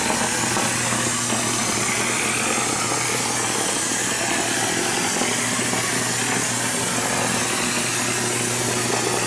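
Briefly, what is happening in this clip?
A compressed-air premix spray gun spraying cement premix into a mould: a steady loud hiss of air and spray, with a steady low hum underneath.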